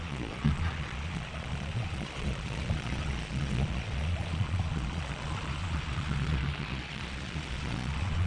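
Wind noise on the microphone over the steady rush of water along the hull of a sailing kayak moving under sail.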